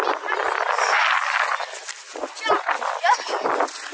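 Indistinct voices outdoors, with a few short pitched calls or shouts over a steady background noise.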